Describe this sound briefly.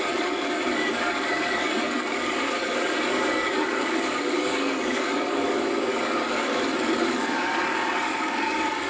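4x4 mud truck's engine running loud and steady under throttle, heard from inside the roll-caged cab.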